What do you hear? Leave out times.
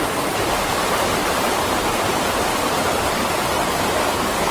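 Steady, even rushing noise of falling or running water, with no separate drops, knocks or other events standing out.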